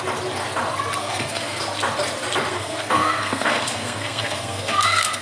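Wet slurping and sucking of mussel meat and sauce straight from the shells, with small clicks. Two louder rising slurps, about three seconds in and near the end.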